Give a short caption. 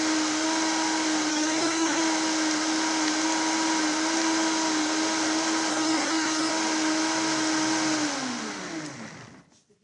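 High-powered countertop blender running on soaked nuts and water, blending them into nut milk.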